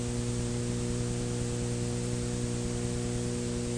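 Steady electrical mains hum, several low tones held level, under constant hiss.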